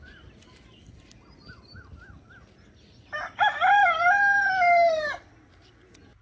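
A rooster crowing once, loud and about two seconds long: a few short opening notes, then a long held note that falls in pitch at the end. Faint small-bird chirps come in short repeated series before it.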